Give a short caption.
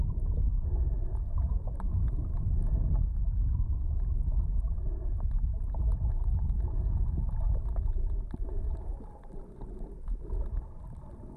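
Muffled underwater noise picked up by a camera in a waterproof housing.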